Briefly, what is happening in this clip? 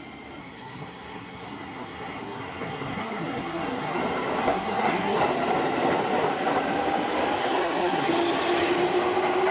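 JR 205 series 5000-subseries electric train pulling out and accelerating past: the VVVF inverter traction motors whine in rising tones over the clatter of wheels on rail joints.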